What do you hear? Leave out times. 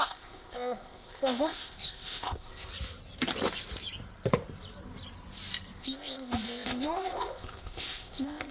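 Bundled straw broom swishing across a concrete yard in repeated short strokes, with a young child's voice babbling now and then.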